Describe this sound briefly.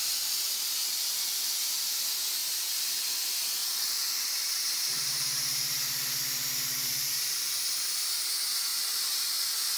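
Laser cutting machine cutting thin steel sheet.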